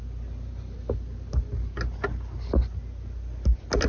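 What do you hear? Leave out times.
Handling noise from a handheld camera: irregular light clicks and knocks.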